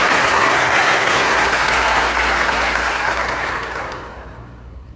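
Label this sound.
audience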